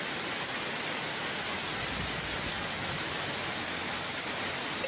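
Heavy downpour on a flooded street, with floodwater rushing along it: a steady, even hiss of rain and moving water.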